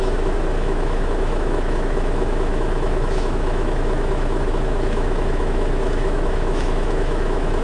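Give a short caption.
Mercedes-Benz Citaro city bus's rear-mounted engine idling steadily while the bus stands still.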